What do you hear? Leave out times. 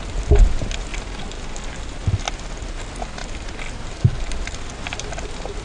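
Underwater ambience heard through a camera housing: a steady fine crackling, with a few dull low thumps.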